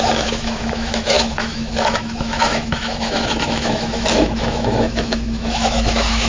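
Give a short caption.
A hobby knife and fingers scraping and rubbing along fabric covering glued to a balsa frame.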